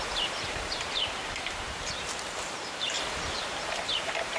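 Birds chirping in the background: short, downward-sliding chirps, several a second, with a couple of faint clicks.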